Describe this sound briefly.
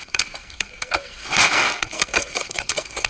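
Everyday cooking sounds cut into a steady beat.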